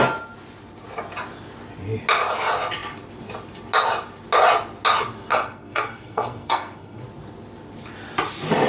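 A glass plate clatters down on the counter. Then a knife and a wooden cutting board scrape and tap against it in about seven short, sharp strokes as chopped cilantro is pushed off the board onto the plate.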